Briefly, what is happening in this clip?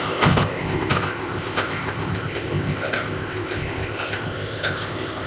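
Toy train set's locomotive starting up and running on its plastic track.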